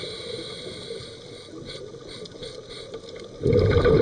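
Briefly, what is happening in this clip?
Underwater recording of a scuba diver's exhaled air bubbling out of the regulator.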